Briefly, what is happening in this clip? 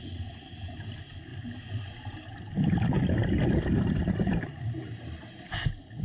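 Scuba diver breathing through a regulator underwater.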